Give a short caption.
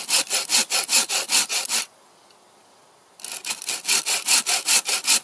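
Bow saw cutting a small notch into a branch.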